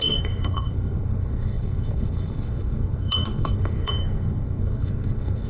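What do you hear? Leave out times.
Pencil clinking against a small glass jar of coffee paint as it is dipped.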